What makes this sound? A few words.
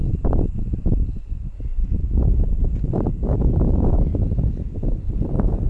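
wind noise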